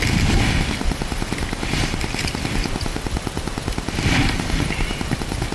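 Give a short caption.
Heavy clothing rustling and rubbing against the microphone as the angler handles a fishing rod, with a few louder scuffs and bumps. Beneath it runs a low, steady crackling rumble.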